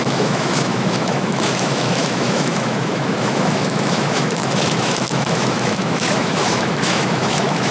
Unnamed Road, Pont-de-Montvert-Sud-Mont-Lozère, France - SoundWalk in Forest Lozère 2020
Janvier 2020 - Lozère
SoundWalk forest winter river and wind in the summits
ORTF DPA 4022 + Rycotte + PSP3 AETA + edirol R4Pro
7 January 2020, 15:15